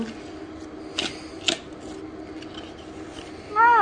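Cardboard jewellery box being handled and opened: two sharp clicks of the lid and flap about half a second apart, then a short exclaimed "ooh" near the end.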